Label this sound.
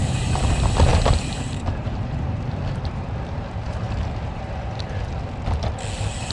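bicycle freehub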